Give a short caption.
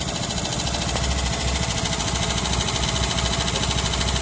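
Yanmar AP4 rice transplanter's small single-cylinder petrol engine running steadily, with a fast, even chugging pulse.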